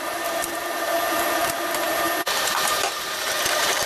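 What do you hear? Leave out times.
Food-prep handling sounds over a steady hum. First, papery rustling and cracking as a garlic bulb is broken and peeled by hand.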